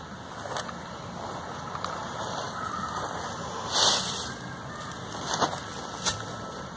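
Light handling noise close to the microphone: a few sharp clicks and one brief rustle near the middle, over a faint steady outdoor background.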